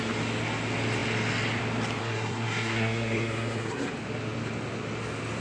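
Street traffic: a steady low engine hum from a passing city bus over general road noise.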